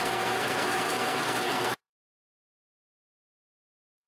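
Metal lathe turning down hex steel bar stock: the tool cuts with a steady whine and a fine crackle of chips. About two seconds in the sound cuts off suddenly to dead silence.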